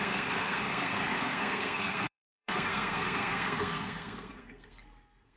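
Cecotec Mambo kitchen robot's blade running at full speed (speed 10), blending chopped vegetables into gazpacho in its stainless steel jug: a loud, steady whirring with a thin whine that winds down over the last second or two as the programme ends. Two faint short beeps about a second apart follow as it finishes.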